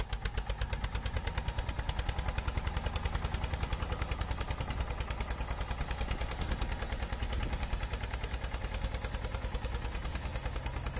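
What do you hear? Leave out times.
Small engine of a miniature ride-on tractor running with a rapid, even putter.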